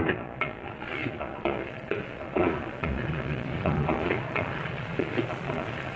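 Shallots and garlic sizzling in oil in a steel wok, stirred by a metal spatula that scrapes across the pan in repeated strokes.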